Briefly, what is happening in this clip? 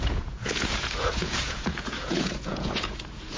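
A person moving on a forest floor of dry leaves and twigs: irregular rustling and small snaps.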